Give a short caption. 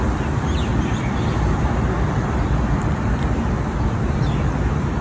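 Steady low rumble of road traffic.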